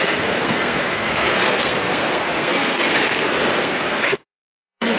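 Water lapping and gurgling against a boat's hull, a steady wash with faint small splashes, broken by a moment of dead silence near the end.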